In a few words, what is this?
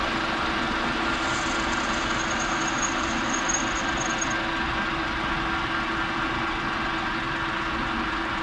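metal lathe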